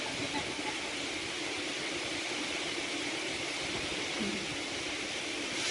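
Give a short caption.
Waterfall rushing steadily into a pool, an even wash of water noise with no break.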